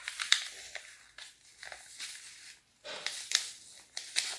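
A sheet of origami paper being pleated and creased by hand: a quiet string of short, crisp paper crackles and clicks.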